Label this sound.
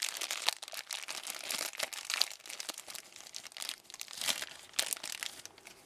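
foil bag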